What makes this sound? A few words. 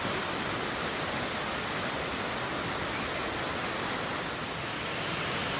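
waterfall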